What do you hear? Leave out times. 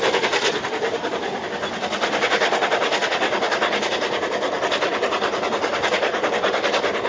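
Narrow-gauge steam locomotive Lyd working a train of carriages past: a quick steam exhaust beat over the rumble and clicking of the wheels on the rails.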